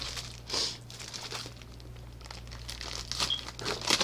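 Plastic packaging crinkling and rustling as it is handled and lifted out of a cardboard box, in scattered short bursts with a brief lull in the middle.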